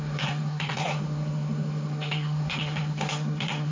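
Typing on the keyboard of a Radio Shack TRS-80 Model 100: about a dozen key clicks in an irregular run, over a steady low hum.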